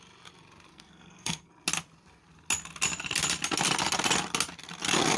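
Beyblade Burst tops in a plastic stadium at the end of a stamina battle: a couple of single clicks, then from about three seconds in a rapid clatter as the wobbling top, losing spin, rattles against the other top and the stadium floor.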